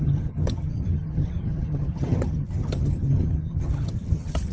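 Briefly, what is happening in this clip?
Engine and road noise inside the cab of an older four-wheel drive crawling along a rough, muddy track in high-range four-wheel drive, with frequent knocks and rattles as it bumps over ruts.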